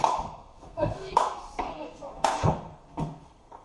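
Skateboard knocking on a concrete floor: about six sharp clacks of deck and wheels, echoing off the surrounding walls.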